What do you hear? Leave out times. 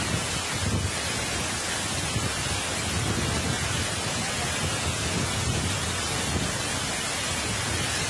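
Fast, muddy floodwater rushing across a road as a turbulent torrent: a steady, loud rush of water.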